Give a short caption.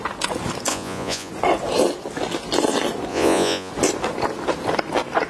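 Close-miked wet chewing and lip smacking of Korean rice sausage with spicy kimchi: a rapid, continuous run of wet clicks and squelches.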